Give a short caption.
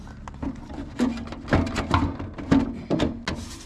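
Sheet-metal engine side cowling of a Kubota BX compact tractor being handled and worked against the frame: a run of irregular clunks, knocks and scrapes, over a low steady hum.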